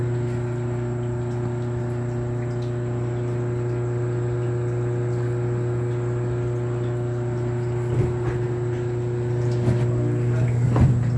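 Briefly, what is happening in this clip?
A steady low mechanical hum throughout.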